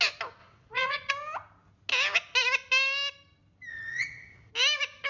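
Indian ringneck parakeet calling close by in a quick series of short squawks and chattering phrases, with a single clear rising whistle about three and a half seconds in.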